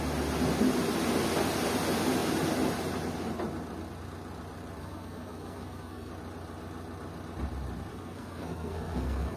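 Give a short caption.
Old Toyota Dyna dump truck's engine held at raised, steady revs to drive the tipping hoist.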